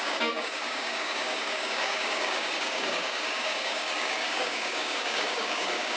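Spirit box, a radio that sweeps rapidly through stations, putting out a steady hiss of static, with a short stutter of clicks about half a second in.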